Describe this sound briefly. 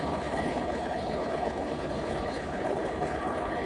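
A Class 67 diesel locomotive and the Bulleid Pacific steam locomotive 34052 moving slowly along a platform: the diesel's engine gives a loud, steady deep rumble, mixed with steam from the steam locomotive.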